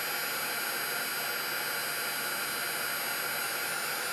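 Handheld embossing heat gun blowing hot air steadily with a faint low hum, melting embossing powder on a tag.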